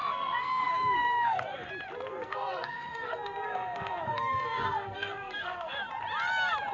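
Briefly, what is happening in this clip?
Spectators yelling and cheering during a live play, many voices shouting over one another.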